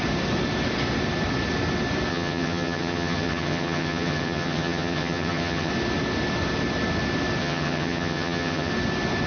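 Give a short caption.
Billet induction heating furnace running: a constant high-pitched whine held on one pitch over a steady industrial din, with a fainter lower hum.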